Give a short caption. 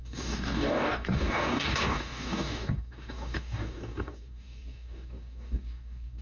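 Unboxing noises.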